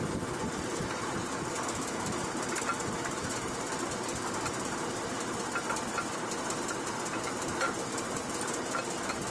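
Light clinks and scrapes of a steel camshaft's lobes and journals against the cam bearings as it is slid out of an LS V8 engine block. Under them runs a steady rumbling noise.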